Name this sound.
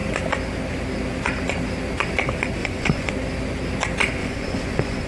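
clicks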